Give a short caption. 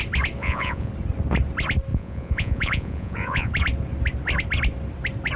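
Rain quail (black-breasted quail, 'kali kirak') calling.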